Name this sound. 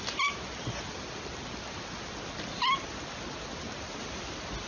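animal call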